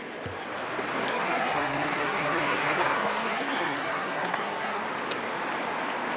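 Steady hiss of steam from a standing steam locomotive, swelling about half a second in and holding.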